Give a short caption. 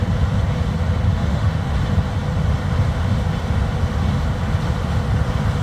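John Deere combine harvesting corn, running steadily under load: a low rumble with a steady whine over it, growing slightly louder as the machine comes closer.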